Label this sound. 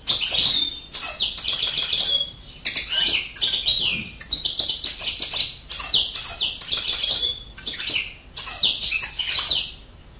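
goldfinch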